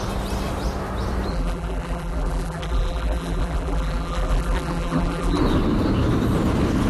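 Several short, high bird chirps over a faint steady low hum, with soft rustling of jute twine being wound and knotted around a plastic-coated garden stake that swells about five seconds in.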